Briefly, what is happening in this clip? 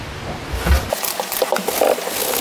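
Light clicks, taps and small knocks of a steel cleaver blade, brass plates and wooden handle scales being handled and set down on a workbench mat.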